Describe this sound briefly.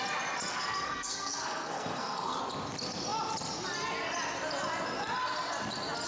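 Basketball game sounds: a ball bouncing on the court among several players and spectators shouting and calling out.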